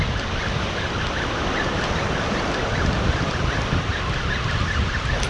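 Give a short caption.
Ocean surf breaking and washing up the beach, with wind buffeting the microphone in uneven low gusts.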